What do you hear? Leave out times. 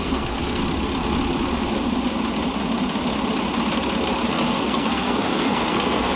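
Rice combine harvester running as it cuts and threshes rice: a steady engine and machinery drone.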